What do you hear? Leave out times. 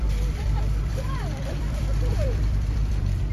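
A loud, steady low rumble of a nearby idling vehicle and street traffic.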